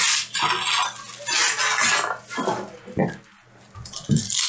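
Trading cards being handled: a run of short sliding, rustling and scraping sounds as cards are flicked through, with a brief pause about three and a half seconds in.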